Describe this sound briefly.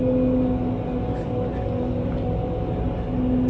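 A steady low hum that swells and fades over a low background rumble.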